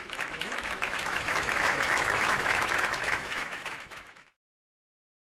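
Crowd applauding, the clapping swelling to a peak and then fading out about four seconds in.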